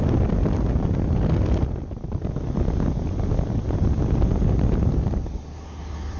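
1953 Cadillac's 331 V8 idling with its clutchless air-conditioning compressor turning, under an uneven rumble of wind on the microphone. The rumble eases about five and a half seconds in.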